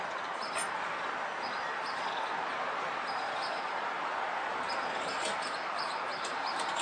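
Utility knife drawn along a steel ruler through vegetable-tanned leather on a cutting mat: a soft steady scraping with a few sharp clicks, one about half a second in and others near the end.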